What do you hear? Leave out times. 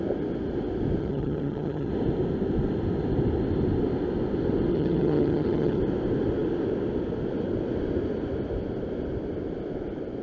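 Steady wind noise on the microphone mixed with ocean surf washing over the rocks, an even rush with no distinct events.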